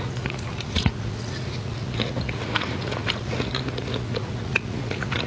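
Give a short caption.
Close-miked biting and chewing of chocolate candy, with many short scattered mouth clicks, over a steady low hum.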